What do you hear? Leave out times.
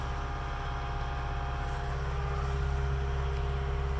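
Cat 279D compact track loader's diesel engine running steadily, heard from inside the cab as a constant hum.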